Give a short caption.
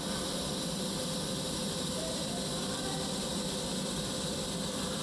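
TIG welding arc on 304 stainless steel tubing, giving a steady, even hiss with faint steady tones, with argon shielding and purge gas flowing.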